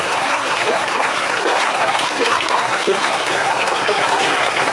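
A stream running over rocks: a steady babbling rush of water with small gurgles.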